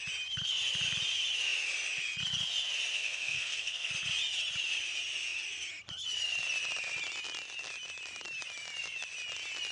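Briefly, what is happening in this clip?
A 100-shot missile battery firework cake firing whistling rockets one after another: a continuous chain of overlapping high whistles, each falling slightly in pitch, over a string of short launch thumps.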